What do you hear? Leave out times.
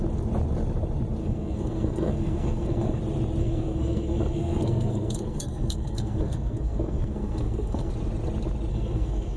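Car engine and road noise heard from a moving car, steady for the most part.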